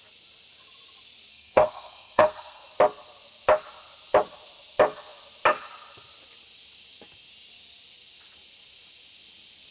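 Seven evenly spaced hammer blows on the wooden house frame, about one and a half a second, each with a short ring, over a steady high hiss of insects.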